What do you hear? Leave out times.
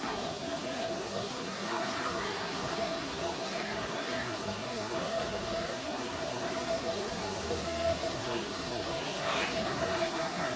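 Steady two-tone mechanical hum of the air blower that keeps an inflatable jumping pillow inflated, unchanging throughout. Children's voices can be heard faintly behind it.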